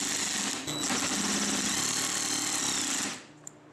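DeWalt 20V cordless impact gun hammering a bolt through a nut to press a synchro hub onto a manual gearbox shaft. It runs in two loud bursts, with a short break just under a second in, and stops sharply near the end.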